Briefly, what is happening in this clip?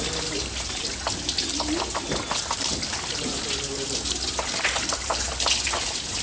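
Water pouring and trickling off a turning water wheel: a steady splashing with many small sharp drips and a few louder splashes.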